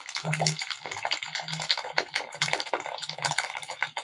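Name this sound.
pouring water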